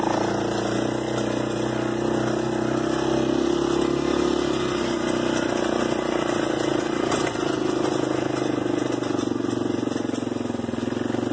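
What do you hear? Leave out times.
Arctic Cat 375 automatic 4x4 ATV's single-cylinder four-stroke engine running under way as the quad is ridden. The engine note falls and rises a few times with the throttle and speed.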